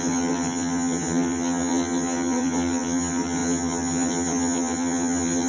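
Stick welder running as the power supply for anodising titanium in Coca-Cola, giving a steady hum with hiss.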